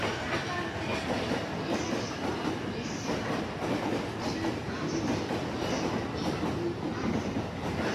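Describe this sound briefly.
Train running through the station, its wheels clacking over rail joints in a steady run of clicks, with faint wheel squeal now and then.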